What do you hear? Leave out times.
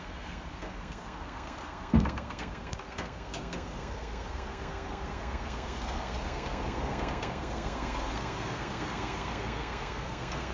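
Steady low hum of distant city traffic.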